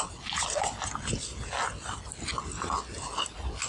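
Metal spoon scraping and scooping thick sour cream out of a plastic tub into a bowl: faint, irregular soft clicks and wet scrapes.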